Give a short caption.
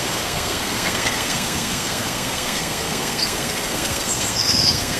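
Steady wind hiss with occasional low gusts, and small birds calling a few times.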